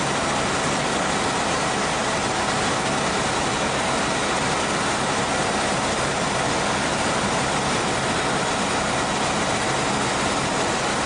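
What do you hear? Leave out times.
Helicopter cabin noise in flight: a steady, loud, even rush of engine and rotor noise with a faint steady whine running through it.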